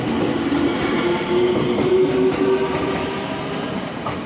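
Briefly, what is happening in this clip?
JR West electric multiple-unit train pulling away from the station, its traction motors whining in a tone that rises slowly as it picks up speed. The wheels click over the rail joints.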